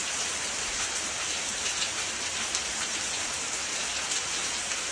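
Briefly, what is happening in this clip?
Steady rain falling: a continuous hiss with scattered sharper drop ticks.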